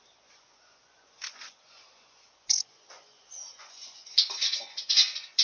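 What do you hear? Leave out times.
Small birds chirping, short high calls scattered irregularly.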